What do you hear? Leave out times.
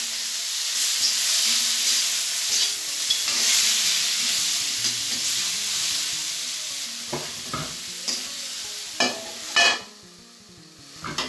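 Goat meat and onions sizzling as they fry in a large metal wok, stirred with a metal spoon that scrapes and knocks against the pan many times.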